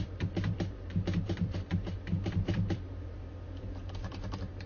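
Typing on a computer keyboard: a quick run of key clicks for about three seconds, then a few scattered keystrokes.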